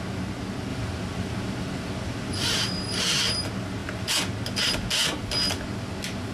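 Electric drill boring out a bolt hole in an aluminium intake manifold for a thread insert: one run of about a second with a steady motor whine, then five or six quick trigger pulses as the bit cuts down into the hole.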